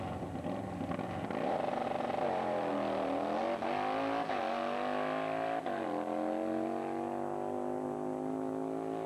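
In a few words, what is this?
motorcycle engine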